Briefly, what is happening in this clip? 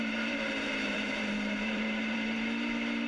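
BMW 2002 race car's four-cylinder engine at racing speed, heard from inside the stripped cabin.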